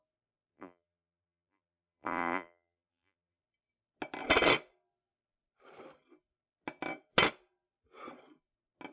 Sound effects > Objects / House appliances
ceramic plate b
Picking up and dropping a ceramic plate on a countertop.
porcelain, plate, ceramic, impact, foley